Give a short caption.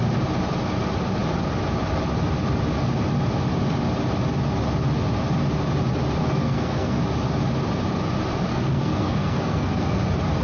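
Gillig Advantage hybrid city bus under way, heard from inside the passenger cabin: a steady low rumble of drivetrain and road.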